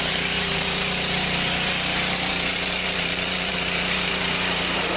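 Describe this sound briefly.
Ferrex petrol pressure washer's engine running steadily, with the hiss of the high-pressure water jet.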